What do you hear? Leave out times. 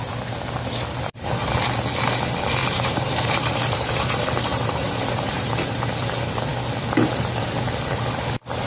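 Chicken liver adobo bubbling at a steady simmer in an open aluminium pot over a wood fire, starting after a moment of silence.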